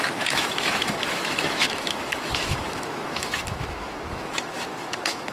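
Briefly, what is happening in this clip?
Dry firewood sticks knocking and clacking together as a rope-tied bundle of sticks is handled, over a rustle of dry grass and leaves.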